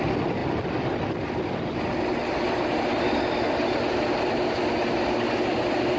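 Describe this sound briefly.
Kawasaki personal watercraft running steadily under way: a constant engine and jet-pump drone over a rushing noise of water and wind.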